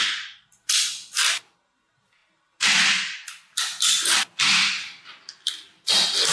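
Tiny magnetic balls clicking and snapping together as sheets of them are folded and pressed into a block. About a dozen sharp clacks come at uneven intervals, some in quick clusters, each fading over a fraction of a second.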